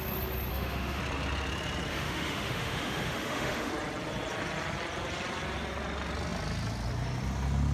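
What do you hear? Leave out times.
Diesel engine of a large truck-chassis motorhome running as it pulls out and drives past, with a high whine that rises and falls.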